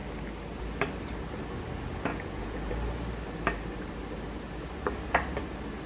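Wooden spoon stirring yuja tea in a glass mug, tapping lightly against the glass about six times at uneven intervals.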